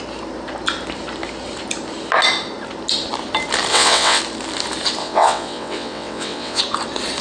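Metal spoon clinking and scraping against a glass bowl of stew in a string of sharp clicks, with a crackle about three and a half seconds in as a crusty Vietnamese baguette is bitten into.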